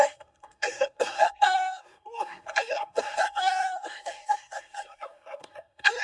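A man laughing hard in repeated loud, high-pitched bursts, with two longer drawn-out cackles about one and a half and three and a half seconds in.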